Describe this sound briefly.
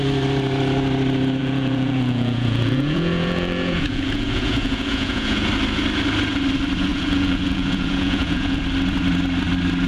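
Motorboat engine running at speed, with wind and water rushing past.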